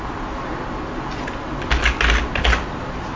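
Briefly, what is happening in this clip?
Typing on a computer keyboard.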